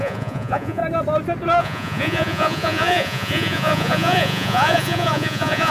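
A man speaking loudly and forcefully in Telugu, over a steady low background rumble.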